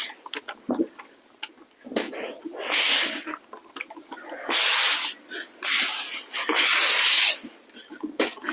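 Hose-fed steam iron hissing in several short bursts of steam, each under a second long, as it is pressed onto cotton fabric.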